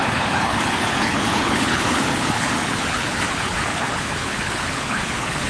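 Ram pickup-based fire engine rolling slowly by, its engine and tyres giving a steady low rumble.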